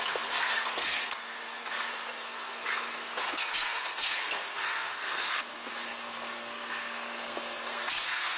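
Beer bottling and packaging line running: a steady machine hum and clatter, with scattered sharp knocks and clinks, the loudest near the end.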